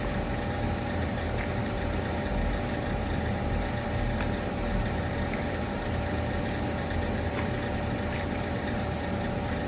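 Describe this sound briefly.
Steady machine hum, a low rumble with a few faint steady tones above it, with a few faint clicks from small things being handled.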